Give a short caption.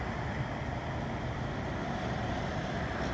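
Road traffic: vehicles passing.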